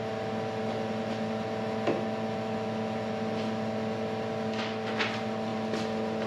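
Steady machine hum made of several constant tones, with a couple of light knocks and a paper template rustling as it is handled about five seconds in.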